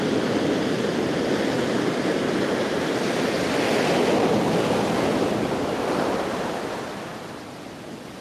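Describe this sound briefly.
Ocean surf breaking and washing up onto a sandy beach.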